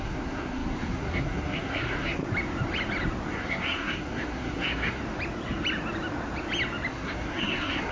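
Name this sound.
wigeon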